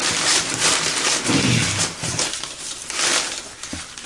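Crumpled newspaper packing rustling and crinkling in a cardboard box as a carburetor is pulled out of it. The rustle is busiest in the first couple of seconds and dies down toward the end.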